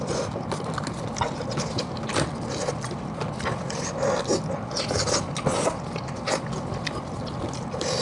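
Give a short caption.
Close-miked eating: a cooked sheep's head pulled apart with plastic-gloved hands and the meat chewed, a string of irregular wet smacks and crackling clicks.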